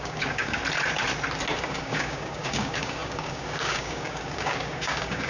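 Vertical blind slats and a sliding glass door being handled, giving scattered, irregular clicks and clatters.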